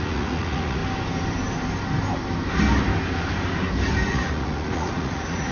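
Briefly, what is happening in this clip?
Steady hum of powered industrial machinery, with a handful of short knocks and clunks spread through.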